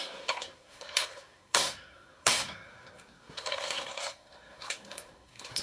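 Metal parts of a Hoover Senior upright vacuum's underside clicking and clanking as they are worked by hand. Two sharp metallic knocks come about two and two and a half seconds in, the second ringing briefly, followed by a short run of small rattling clicks.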